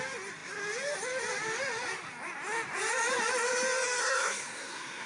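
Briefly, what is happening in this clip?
Several 1/8-scale RC racing buggies lapping a dirt track, their small nitro engines whining and constantly rising and falling in pitch as they accelerate and brake.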